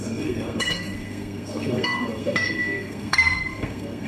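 Glassware clinking about four times, each clink ringing briefly with a clear high tone, over a murmur of crowd chatter.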